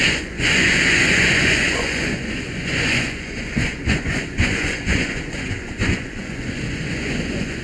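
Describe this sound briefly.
Fire hose nozzle spraying water into a burning room, the stream splashing on walls and contents as the fire is knocked down; the hiss swells and drops in irregular stretches as the nozzle is worked.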